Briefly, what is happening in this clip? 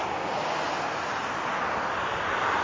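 Embraer E190 airliner's twin GE CF34 turbofans running on landing approach, gear down, as the jet passes low overhead.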